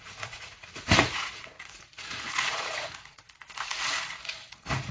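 Plastic plant tub crackling and scraping as it is squeezed and worked off a tight root ball of gritty mineral substrate, with a sharp crack about a second in and a knock near the end.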